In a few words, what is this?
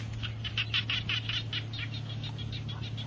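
hand in soil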